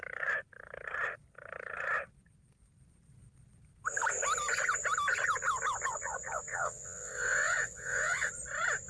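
Punai (green pigeon) calls: three separate swelling notes, a short pause, then a long fast run of wavering notes that ends in a few swelling ones. A steady high-pitched tone comes in with the long run.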